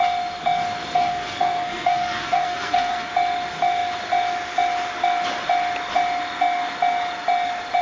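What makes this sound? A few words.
level crossing bell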